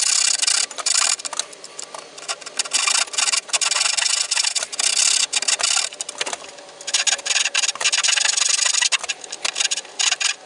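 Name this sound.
hand saw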